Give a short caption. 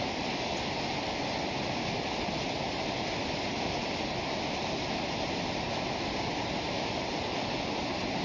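Rushing floodwater.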